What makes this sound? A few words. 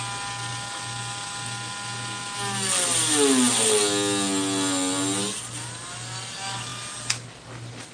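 power tool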